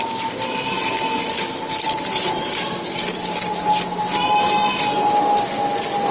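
Oberhasli goat browsing jewelweed and other weeds: faint rustling of leaves with many small snaps and crunches as it tears off and chews the plants.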